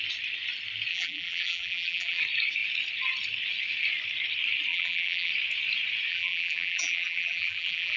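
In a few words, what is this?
sizzling syrup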